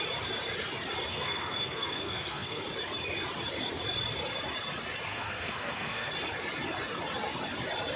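Waterfall cascades rushing steadily, with a thin, steady high-pitched whine over the rush.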